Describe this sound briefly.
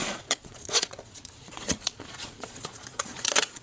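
Cardboard box being opened by hand: irregular rustling, scraping and tapping as the lid flap is lifted and the inner cardboard tray is slid out.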